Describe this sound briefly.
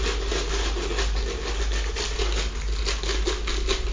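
Food packaging crinkling and rustling in the hands, with scattered small clicks, as dry feed is tipped into a plastic tub.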